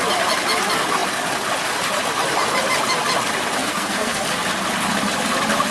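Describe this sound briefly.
A flock of flamingos honking and chattering, many goose-like calls overlapping in a steady din.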